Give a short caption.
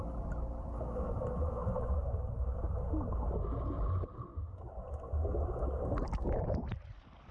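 Swimming-pool water heard by a camera held under the surface: a loud, muffled rumble of moving water with scattered clicks and bubbles.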